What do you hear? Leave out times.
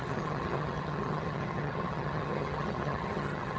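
Steady low hum of a moored tugboat's machinery running, unchanging throughout.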